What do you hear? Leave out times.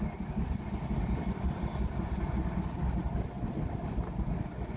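Locomotive engine running steadily at a distance as it approaches slowly, under a low rumble of wind on the microphone.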